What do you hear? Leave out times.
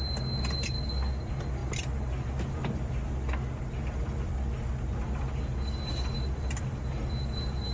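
Standard-gauge heritage train running along the track.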